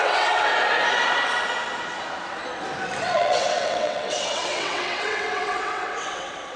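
A basketball bounced on a hardwood gym floor at the free-throw line, over faint voices of players and spectators.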